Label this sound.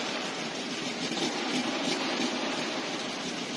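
snare drums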